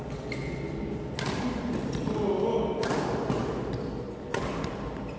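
Badminton rally: rackets striking the shuttlecock three times, about a second and a half apart, with a short squeak in between and players' voices in the background.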